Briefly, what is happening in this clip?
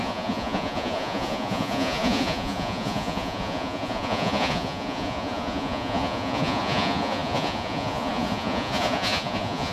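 Express passenger train running at speed, heard from alongside the coaches: a steady rumble and rush of wheels on rail, with a scattering of sharp clacks as the wheels pass over rail joints.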